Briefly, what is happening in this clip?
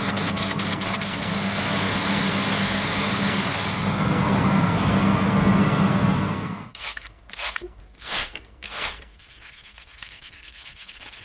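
Wet sanding by hand of a tin toy submarine's primed sheet-metal hull: abrasive paper scraping back and forth.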